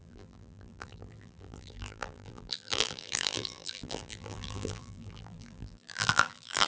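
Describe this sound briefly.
Close-up crunching and chewing of angel-hair candy, brittle threads of spun sugar syrup boiled until lightly caramelized. It comes as bursts of crisp crackling bites.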